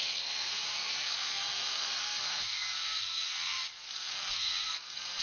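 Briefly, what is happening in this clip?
Small corded grinder grinding down a bolt end on a steel seat bracket so its nut can be undone. It makes a steady high-pitched whine that dips again and again as it is pressed on and eased off the metal.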